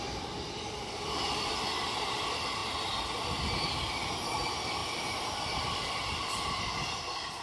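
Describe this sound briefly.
JR Chūō-Sōbu Line local electric train (E231 series) pulling out of the station. Its traction-motor whine rises in pitch as it picks up speed.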